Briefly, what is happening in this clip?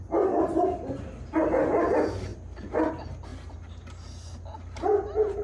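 A dog barking repeatedly, in about seven separate bursts with short irregular pauses between them.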